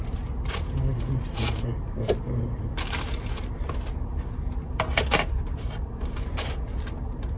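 Food being prepared by hand: scattered light clicks and taps with a few short scraping rustles, the loudest about two thirds of the way through.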